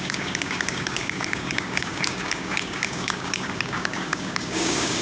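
A small crowd applauding, with sharp individual hand claps close by. The clapping stops near the end and a steady rushing noise takes over.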